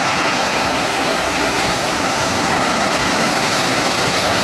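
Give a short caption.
Ocean surf: a steady, even rushing roar of breaking waves.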